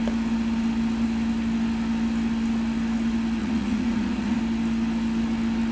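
Room tone: a faint, steady low hum over a soft, even hiss, unchanging throughout.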